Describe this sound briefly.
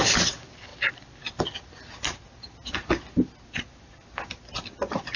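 Pages of a thick hardback dictionary being leafed through by hand.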